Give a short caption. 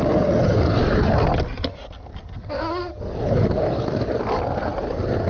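Skateboard wheels rolling on a concrete bowl, with a few sharp clacks of the board.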